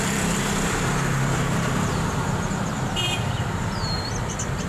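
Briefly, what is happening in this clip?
Small caged songbirds twittering in quick bursts of high chirps, over road traffic whose noise swells several times as vehicles pass.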